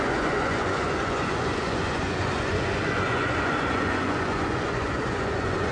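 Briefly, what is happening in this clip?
A train passing close by.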